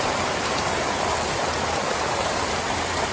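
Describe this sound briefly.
Heavy rain pouring down steadily, a dense, even hiss of drops hitting grass and wet ground.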